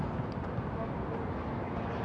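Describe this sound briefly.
Outdoor football training ambience: a steady low rumble with distant players' voices and a few faint, sharp thuds of footballs being kicked.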